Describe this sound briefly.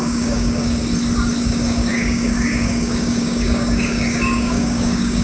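Hill-forest dawn ambience.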